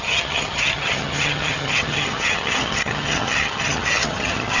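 Hacksaw cutting a notch into the end of a thin wooden arrow shaft, in quick, even back-and-forth strokes, about three a second.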